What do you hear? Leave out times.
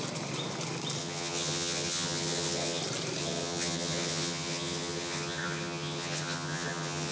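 A young macaque handling and biting an empty plastic soda bottle: scattered crinkles and sharp crackles of the plastic.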